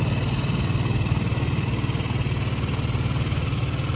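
A boat's engine running steadily at low speed, giving a low, even pulsing hum.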